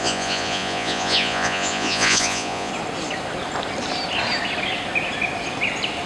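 Riverside ambience: birds chirping at intervals over a low steady hiss and a faint steady hum, with one brief sharp sound about two seconds in.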